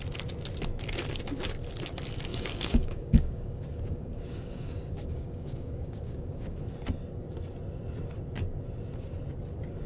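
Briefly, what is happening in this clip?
Baseball card packs being opened and gone through by hand.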